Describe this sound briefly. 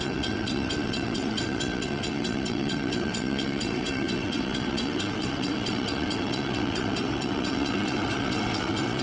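Diesel engines of approaching rail track-maintenance machines running and growing steadily louder.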